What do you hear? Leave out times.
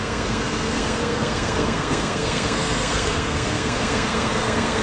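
Kamban Express passenger coach rolling into a station, its wheels clattering over rail joints and points under a steady rumble.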